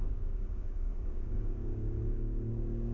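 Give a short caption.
BMW i8's turbocharged three-cylinder engine with its custom exhaust, heard from the cabin, accelerating hard through the gears: the engine note climbs, falls back at each upshift and climbs again several times.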